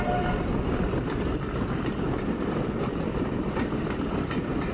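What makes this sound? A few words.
train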